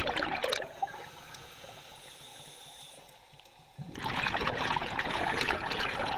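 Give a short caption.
Scuba diver breathing underwater through a regulator: four long rushes of exhaled bubbles, with quieter stretches between them for the inhalations.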